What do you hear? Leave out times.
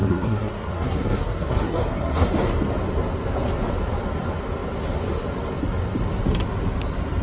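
Times Square Shuttle subway train running through the tunnel, heard from inside the front car: a steady, heavy rumble of wheels on rail with scattered clicks over the rail joints.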